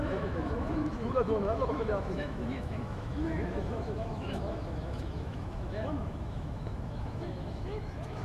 berlin wedding sparrstr.
wedding walks, sparrstr., football area